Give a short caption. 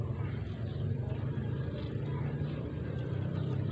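Small root-crop grater's 200 W single-phase electric motor running steadily with a low hum.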